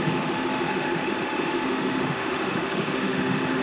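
New Holland LW110 wheel loader's diesel engine idling steadily.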